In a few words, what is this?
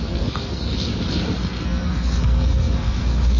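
wind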